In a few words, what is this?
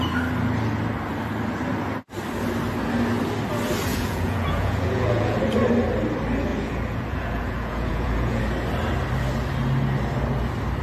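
traffic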